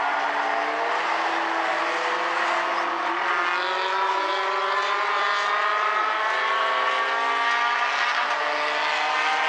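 Several compact stock-car engines running together at racing speed. Their overlapping pitches rise and fall slowly as the cars lap.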